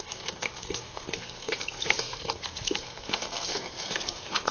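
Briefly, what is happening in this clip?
A German shorthaired pointer–Chesapeake Bay retriever mix lapping coffee with cream from a plastic bowl.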